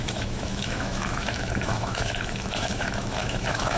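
Hot peanut brittle candy syrup foaming up from freshly stirred-in baking soda, worked fast with a spatula in a glass bowl: a faint bubbling crackle with scattered clicks.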